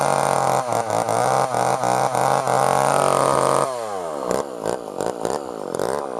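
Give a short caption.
Montgomery Ward chainsaw with a 10-inch guide bar.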